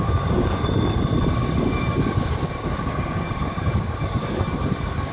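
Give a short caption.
Tyne and Wear Metrocar standing at the platform with its onboard equipment giving a steady high-pitched hum, over an uneven low rumble of wind on the microphone.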